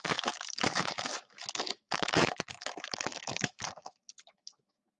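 Foil wrapper of a Topps Chrome baseball card pack being torn open and crinkled by hand. The dense crackling lasts about four seconds, then thins to a few ticks and stops.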